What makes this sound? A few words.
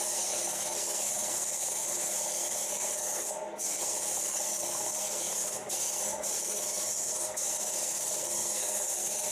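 spray gun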